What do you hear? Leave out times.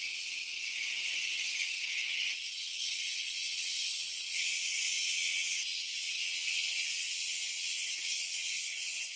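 Belt grinder's abrasive belt grinding the steel axe head, a loud, steady hiss.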